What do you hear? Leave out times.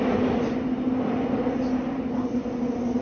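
Subway train running, heard from inside the carriage.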